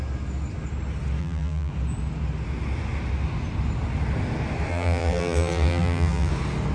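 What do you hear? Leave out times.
Street traffic with a steady low rumble.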